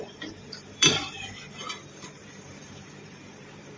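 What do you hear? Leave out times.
A perforated metal skimmer clinking against a metal frying pan while stirring gulab jamun in hot oil.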